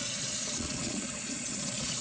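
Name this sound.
rushing noise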